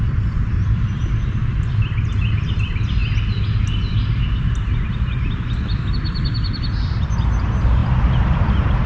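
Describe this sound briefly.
Small birds chirping and trilling on and off in the trees.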